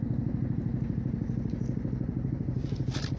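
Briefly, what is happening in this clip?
Bell UH-1N Huey helicopter flying past low.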